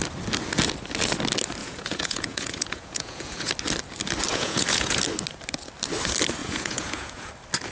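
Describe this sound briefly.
Plastic and paper ration-pack packaging crinkling and being torn open as it is handled, in uneven spells with short pauses.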